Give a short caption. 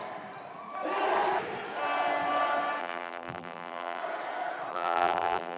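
Basketball game sound in an echoing sports hall: the ball bouncing on the court, crowd noise and a voice talking.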